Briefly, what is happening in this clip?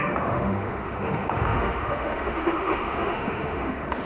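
Cats giving several low, drawn-out calls in a standoff over a freshly caught fish.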